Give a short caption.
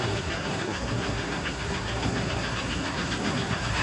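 Several model trains running around a layout at once.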